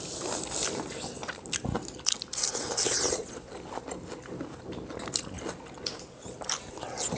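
People biting and chewing chunks of ripe watermelon close to the microphone: a run of wet, crunchy bites and chewing.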